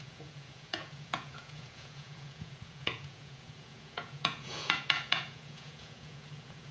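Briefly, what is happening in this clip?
A spoon scraping and knocking against a frying pan while chopped green peppers are stirred.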